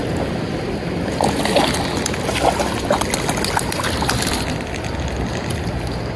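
A hooked trout splashing and thrashing at the surface as it is reeled in close to the bank, a quick cluster of sharp splashes over the steady rush of the creek.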